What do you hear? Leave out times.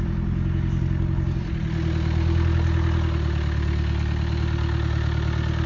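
An off-road 4x4 running steadily, heard from inside the vehicle: a constant engine hum over a low rumble of drivetrain and tyres.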